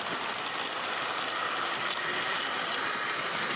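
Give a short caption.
Model railway trains running: small electric locomotive motors whirring and wheels rattling along the track.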